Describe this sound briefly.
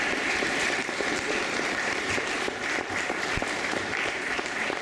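An audience applauding.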